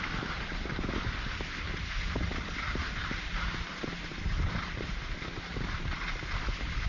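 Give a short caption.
Skis sliding and scraping over snow in a steady hiss, with wind rumbling on a helmet-mounted GoPro's microphone.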